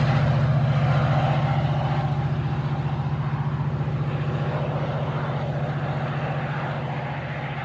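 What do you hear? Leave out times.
Metra push-pull commuter train passing close by. The bilevel coaches roll over the rails.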